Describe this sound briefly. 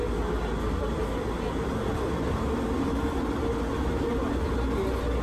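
Interior of a rubber-tyred automated people mover car running at speed through its tunnel: a steady rumble with a steady humming whine.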